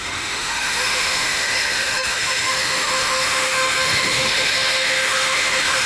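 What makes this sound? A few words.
electric motor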